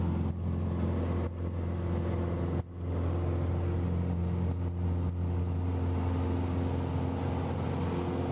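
Piper Archer II's four-cylinder Lycoming engine and propeller running steadily at high power, heard inside the cabin during the takeoff roll. The sound dips briefly about two and a half seconds in.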